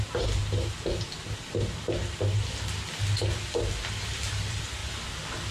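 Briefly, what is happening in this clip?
Minced garlic sizzling in hot cooking oil in a wok, stirred with a wooden spatula that scrapes and taps against the pan.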